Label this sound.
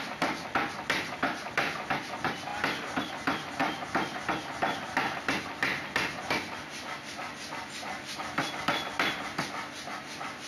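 power hammer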